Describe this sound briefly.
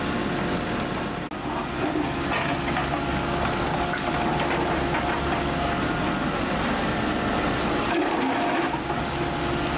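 Volvo EC55 mini excavator's diesel engine running steadily under load, while its bucket scrapes and crunches through dug-up soil and broken concrete rubble with many short knocks and cracks.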